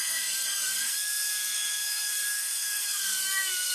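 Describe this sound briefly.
Handheld pneumatic air tool running continuously with a steady high-pitched whine.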